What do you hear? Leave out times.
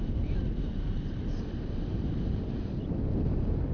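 Wind buffeting the microphone of a camera carried in flight under a tandem paraglider.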